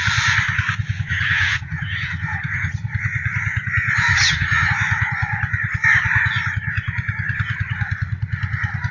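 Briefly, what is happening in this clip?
A chorus of many birds calling at once, continuously, over a low steady hum.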